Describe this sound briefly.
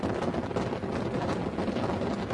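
A car driven at speed on a track: its engine running steadily, buried under heavy wind rush buffeting the microphone, with road noise.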